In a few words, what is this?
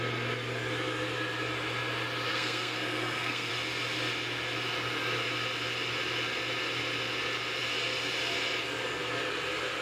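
blender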